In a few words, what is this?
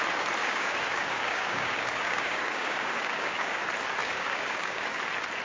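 applause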